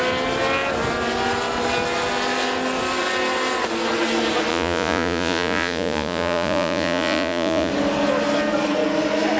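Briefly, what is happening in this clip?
Several 600cc supersport racing motorcycles at high revs, their overlapping engine notes rising and falling as the pack passes through a corner.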